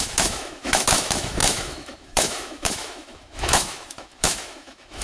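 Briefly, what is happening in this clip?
Rifle fire from a line of shooters firing AR-15 and AK-pattern rifles at the same time: many sharp shots, overlapping and irregular, with a few brief lulls.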